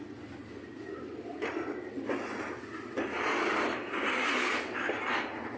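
Freight train covered hopper cars rolling past close by: steel wheels grinding and rubbing on the rails with a few knocks, getting louder in the second half.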